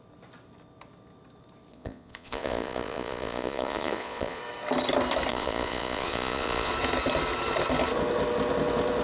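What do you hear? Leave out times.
Electric hand mixer whipping butter into buttercream as custard anglaise is added, its motor running with a steady whine that shifts in pitch a few times.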